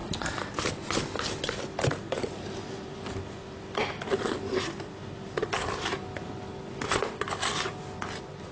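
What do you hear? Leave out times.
Stainless steel mixing bowls and a whisk handled as stiff meringue is scraped and tipped from one metal bowl into another: scattered clicks and light knocks of metal on metal.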